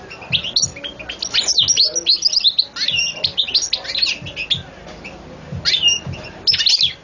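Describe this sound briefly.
European goldfinch singing.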